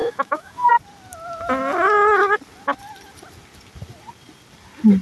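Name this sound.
chicken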